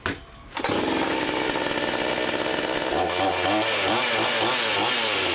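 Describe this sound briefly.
Petrol two-stroke chainsaw running loudly.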